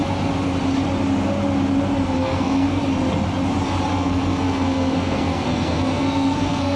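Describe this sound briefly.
Heavy diesel engine of Caterpillar earthmoving machinery running at a steady, unchanging pitch, a deep drone with a constant hum.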